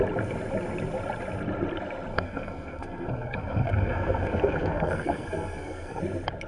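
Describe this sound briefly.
Muffled underwater sound recorded beneath the surface.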